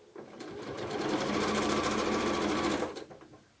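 Electric domestic sewing machine stitching a short seam in small fabric scraps: it speeds up about half a second in, runs at a steady fast stitch rate, then slows and stops near the end.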